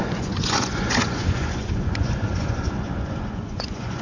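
Gloved hands handling a handheld wood moisture meter: two brief scratchy rustles about a second in, then a couple of faint clicks, over a low steady rumble.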